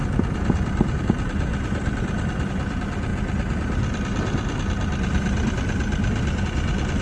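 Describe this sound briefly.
Small outboard motor on an inflatable dinghy running steadily, with water noise underneath. A few sharp knocks come from the boat.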